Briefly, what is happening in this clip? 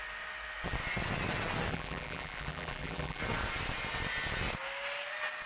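Angle grinder with a cutoff disc running free with a steady whine.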